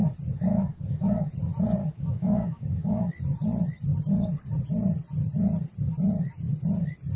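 A Southern African bird or mammal call: a long, even series of deep, low pulses, about three a second.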